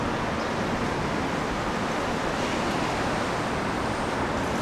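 Steady rushing city street noise: a continuous haze of traffic with no distinct events standing out.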